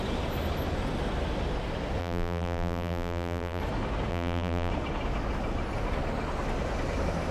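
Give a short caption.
Steady road traffic on a busy city street.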